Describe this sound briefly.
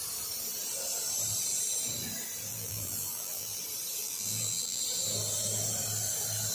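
Acctek 2030C ATC CNC router pressing crease lines into cardboard with a pressure wheel tool: a steady machine hiss, with a low motor hum that comes and goes as the head moves.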